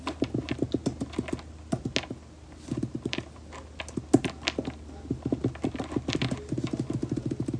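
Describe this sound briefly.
Typing on a computer keyboard: bursts of quick key taps with short pauses between them.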